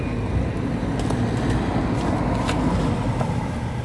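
Steady low rumble of road traffic, with a few faint ticks.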